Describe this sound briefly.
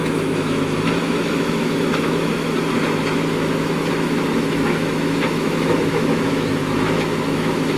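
JCB 3DX backhoe loader's diesel engine running steadily, with a few sharp knocks scattered through.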